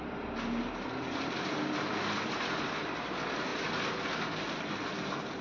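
Steady rushing ambient noise, with a faint hum that rises a little in pitch during the first two seconds.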